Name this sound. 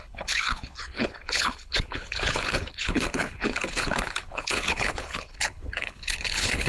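ice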